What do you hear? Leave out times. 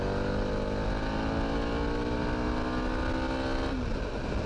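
Harley-Davidson Pan America's 1250 V-twin engine under way over steady wind noise.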